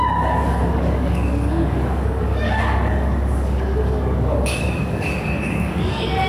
Radio Rijeka, Rijeka, pedestrian passage
Pedestrian passage across/below building of Radio Rijeka.
1 June 2009, 18:20